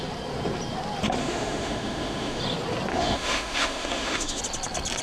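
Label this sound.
ambience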